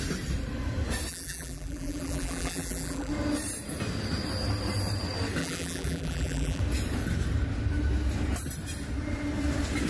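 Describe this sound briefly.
Freight train cars rolling past at track speed: a heavy, steady rumble broken by irregular clicks of wheels over rail joints, with thin high-pitched wheel squeal that comes and goes.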